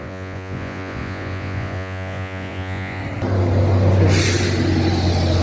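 Road traffic on a multi-lane road, with a bus passing close by: its low engine drone comes in about three seconds in and is loudest a second later, with a brief hiss as it goes past.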